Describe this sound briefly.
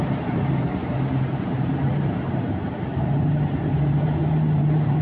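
Diesel engine of a large intercity coach running as the bus pulls away and drives off.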